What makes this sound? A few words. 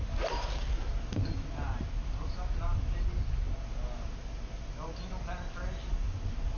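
golf club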